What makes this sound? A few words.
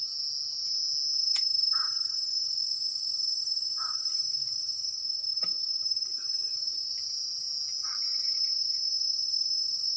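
insects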